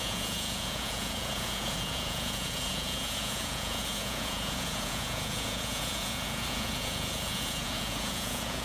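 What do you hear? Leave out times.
A Eurocopter EC135 twin-turbine helicopter runs on the ground.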